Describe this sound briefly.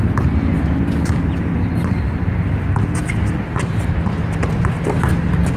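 A basketball dribbled on an outdoor hard court.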